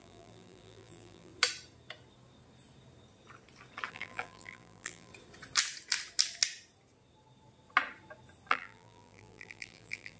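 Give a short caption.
Hand-handling of crisp phuchka (pani puri) shells, a string of sharp clicks and crackles as they are picked up and cracked open with the fingers.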